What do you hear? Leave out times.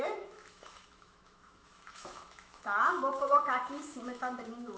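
A voice talking in short phrases with pauses between them.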